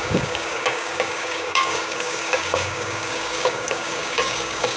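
Diced seafood balls and crab meat frying in melted butter in a stainless steel pot, sizzling steadily. A wooden spoon stirs them, scraping and clicking against the pot.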